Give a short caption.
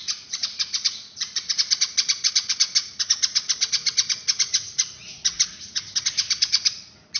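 Eurasian tree sparrow's rapid, harsh chirping chatter, the agitated calling of sparrows fighting. It runs unbroken for most of the first two-thirds.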